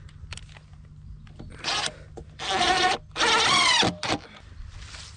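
Cordless drill driving screws through a steel corner bracket into timber: three short runs of the motor, starting about one and a half seconds in, the last and loudest winding down in pitch as the screw seats.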